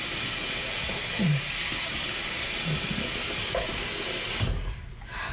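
Bathroom sink tap running warm water with a steady hiss, stopping about four and a half seconds in.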